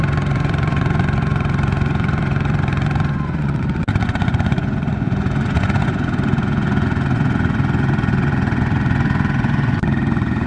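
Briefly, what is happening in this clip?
Single-cylinder diesel engines of Kubota ZT155 two-wheel walking tractors running steadily under load as they pull trailers of rice sacks through mud. The sound shifts abruptly a few times as the view changes between tractors.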